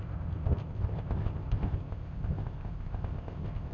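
Vehicle cabin noise while driving on a rough unpaved gravel road: a steady low rumble from the engine and tyres, with scattered knocks and rattles from the bumpy track.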